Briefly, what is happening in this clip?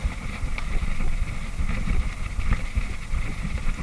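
Mountain bike ridden fast over a dirt trail: a steady low rumble of tyres on the ground and wind on the microphone.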